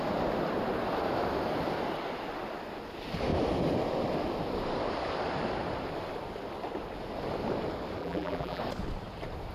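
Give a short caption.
Sea waves washing onto the shore, rising and falling in slow surges, with wind noise on the microphone.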